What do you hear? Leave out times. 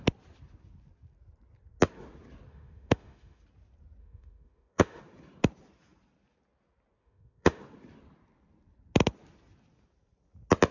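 A 16-shot, 500-gram consumer fireworks cake, 'Catching Waves', firing its shots one after another as a string of sharp bangs.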